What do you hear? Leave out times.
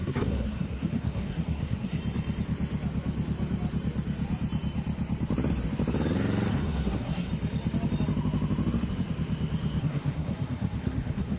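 Kawasaki Ninja 650R's parallel-twin engine idling with steady, even firing pulses, rising and falling in pitch briefly a couple of times.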